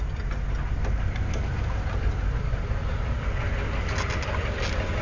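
A steady low engine-like rumble in the background, with a few sharp plastic clicks about four to five seconds in as wiring and zip ties are handled.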